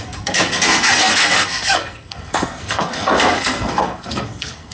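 Rough scraping and grating against concrete and concrete block, in a run of strokes through the first two seconds and a few more around the middle.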